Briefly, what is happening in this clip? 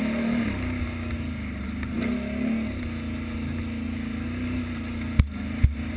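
Utility ATV engine running hard under varying throttle on a rough trail, its pitch rising and falling. Frequent sharp knocks as the quad jolts over bumps.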